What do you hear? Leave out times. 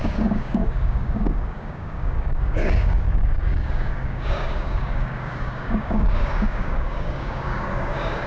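A man's hard, strained breathing with a few short grunts and gasps as he forces a steel wrench to bend in his hands, over a loud, steady low rumble.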